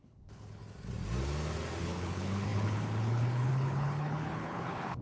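2024 Mitsubishi Outlander gas model's 2.5-litre four-cylinder accelerating hard from a standstill through its CVT, starting about a second in. The engine drones, its pitch climbing slowly and evenly with no gear-change steps, as is typical of a CVT.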